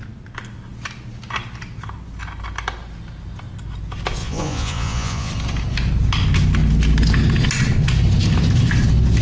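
Light metallic clicks and scrapes of a folding hex key working a screw in a cast-iron lathe apron. About halfway through, a low, rough handling noise builds and stays louder, with more clicks over it.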